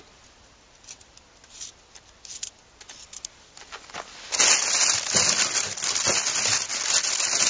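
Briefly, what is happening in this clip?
Scattered small clicks and taps of hands cutting and handling food over a cooking pot.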